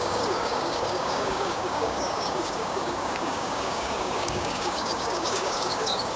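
Birds calling at a lakeside: a faint low wavering call under steady outdoor noise, joined in the last couple of seconds by a run of short high chirps.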